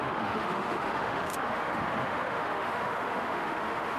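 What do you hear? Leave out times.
Sacramento light rail train running steadily through the grade crossing.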